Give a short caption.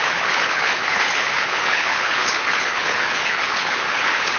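Large audience applauding in a long ovation.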